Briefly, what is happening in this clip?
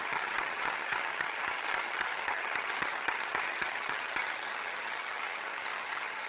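An audience applauding.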